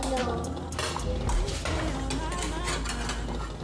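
Pancake batter stirred in a plastic cup, the utensil knocking and scraping the sides in quick irregular clicks, over the sizzle of bacon frying in a pan.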